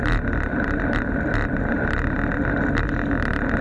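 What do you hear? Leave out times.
Steady wind and road noise while riding, rushing over the microphone, with frequent short sharp clicks and knocks from rattling or bumps.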